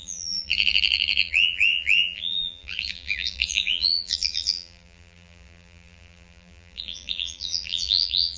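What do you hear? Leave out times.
Mozambique serin × canary hybrid (a mule) singing.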